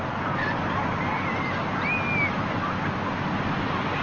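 Steady outdoor wind and sea noise, with a few short high chirps about a second and two seconds in.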